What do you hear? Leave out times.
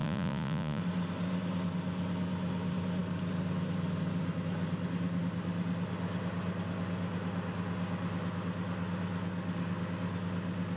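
A 1970 Dodge D100 pickup's 318 cubic-inch V8 idling steadily.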